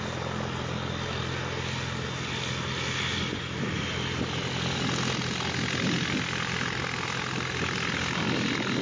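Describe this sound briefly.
Beagle Pup light aircraft's piston engine and propeller running at low taxiing power.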